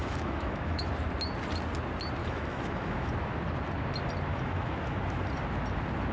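Steady outdoor background noise with a low rumble. A few faint, light clicks come about one to two and a half seconds in.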